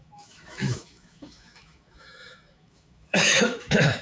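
A person coughing: a soft cough about a second in, then two loud coughs close together near the end.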